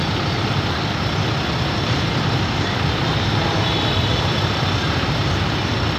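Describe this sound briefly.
Steady urban road traffic noise: motorbike and car engines idling and passing, with short high tones coming and going.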